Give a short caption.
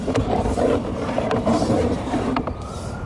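Sewer inspection camera's push cable being pulled back and coiled onto its reel.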